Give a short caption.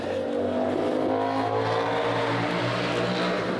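A motor vehicle passing by.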